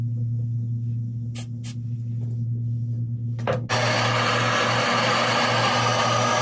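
A low steady hum with a few light clicks, then just under four seconds in a sharp click and a Berta hair dryer starts blowing, a loud steady rush of air.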